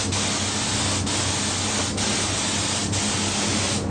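Conventional siphon-feed compressed-air spray gun spraying paint: a loud steady hiss of air and atomised paint, broken by brief dips about once a second, that stops about four seconds in.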